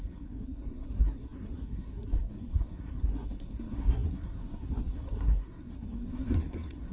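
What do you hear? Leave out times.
Yamaha Ténéré 700 World Raid's parallel-twin engine running steadily while the bike rides a rough, washed-out trail, with repeated thuds and clatter as it jolts over the ground.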